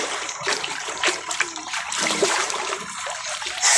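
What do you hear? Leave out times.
River water sloshing and splashing around a man wading chest-deep and working a fishing net, with a fish thrashing in the net.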